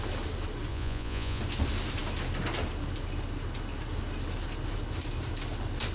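Dog's collar tags jingling in short, scattered bursts as the dog moves about, the busiest jingling near the end.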